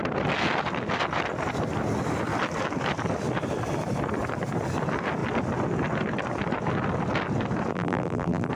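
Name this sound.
wind noise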